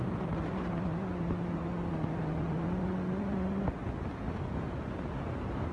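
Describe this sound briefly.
An engine running, its pitch falling and rising.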